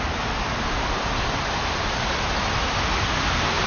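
Steady, even hiss of a breeze moving through trees and grass, with one short click just after the start.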